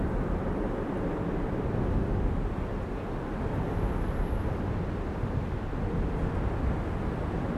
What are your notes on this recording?
Under St Johns Bridge, parking lot, midafternoon, crow, recorder on car hood, 3 folks present